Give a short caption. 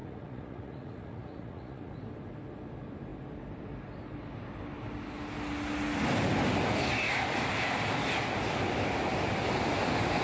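Tohoku Shinkansen set of an E3-series Tsubasa coupled to an E2-series Yamabiko approaching with a steady rumble.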